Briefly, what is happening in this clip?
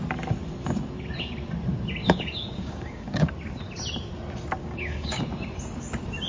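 Small birds chirping again and again, with scattered sharp clicks and knocks from a plug and wires being handled.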